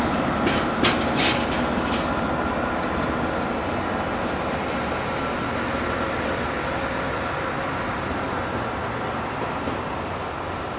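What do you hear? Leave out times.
Speno RR16-M14 rail grinding train rolling slowly past with its engines running, the sound slowly fading as it moves away.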